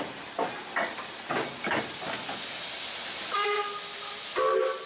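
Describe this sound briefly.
A steam locomotive, Robert Stephenson & Hawthorns saddle tank NCB No.49.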